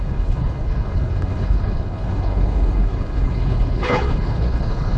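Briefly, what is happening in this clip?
A car driving through city traffic on a wet street.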